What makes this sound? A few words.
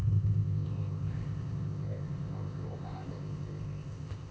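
vehicle engine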